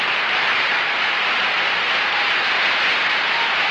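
Studio audience applauding, a dense steady applause held throughout.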